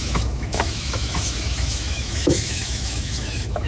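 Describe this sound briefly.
Aerosol can of degreaser spraying in several long hissing bursts with short breaks between them.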